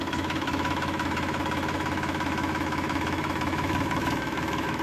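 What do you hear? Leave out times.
An engine running steadily with a low pulsing rumble, in two long stretches.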